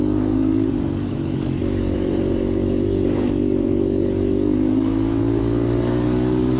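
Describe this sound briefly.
Yamaha ATV's single-cylinder engine running while riding, its revs rising and falling over and over with the throttle, with rattling from the machine over rough ground and a few sharp knocks.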